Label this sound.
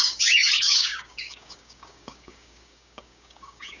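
cockatiel chick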